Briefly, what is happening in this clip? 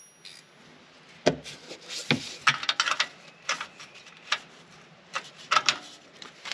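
Ratcheting wrench being worked on a 12 mm nut of a front sway bar link.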